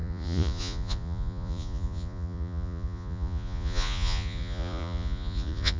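A zip-like rasp heard twice, and two sharp clicks, over a steady low rumble.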